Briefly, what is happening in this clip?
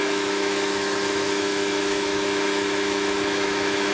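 Portable electric pressure washer running: the motor and pump give a steady high whine.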